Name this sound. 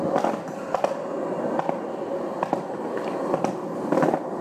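skateboard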